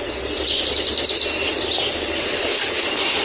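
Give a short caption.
Insects in the undergrowth droning steadily at a high pitch.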